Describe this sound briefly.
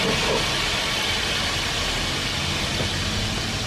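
Water hissing into steam on the hot griddle plate of a gas grill, under a glass lid over green asparagus. The hiss slowly dies down as the water boils off.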